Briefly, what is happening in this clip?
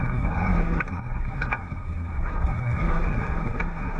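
BMW E36 328is straight-six heard from inside the cabin, pulling hard.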